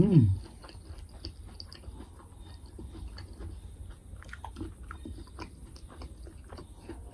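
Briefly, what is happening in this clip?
Close-miked eating sounds: a person chewing mouthfuls of food, with many small wet clicks and lip smacks.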